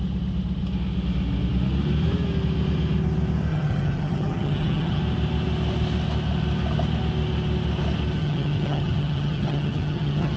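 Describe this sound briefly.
Diesel engine of a heavy construction machine running steadily.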